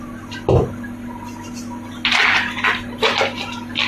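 A single dull thump a little under a second in. From about two seconds in comes a run of rustling and small knocks as gloved hands handle a tissue.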